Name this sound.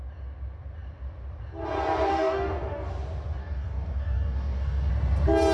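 freight train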